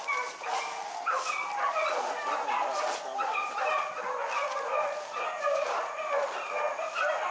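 A pack of beagles baying while running a rabbit, many voices calling over one another without a break.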